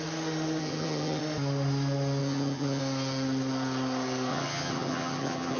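Bosch 3725DVS random orbit sander running steadily while pressed onto the painted aluminum bottom of a jon boat, sanding the paint off. Its motor pitch steps down a little about one and a half seconds in.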